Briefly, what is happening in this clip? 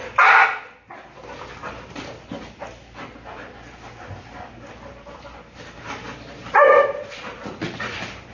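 Two dogs at play, panting, with a few short loud barks.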